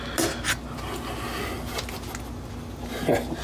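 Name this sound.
bottle cap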